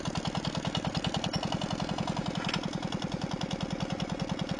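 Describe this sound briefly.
Two-wheel walking tractor's single-cylinder diesel engine running steadily with a rapid, even beat while the tractor is driven slowly into place.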